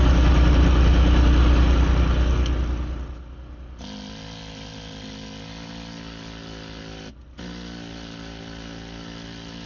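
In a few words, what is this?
welder engine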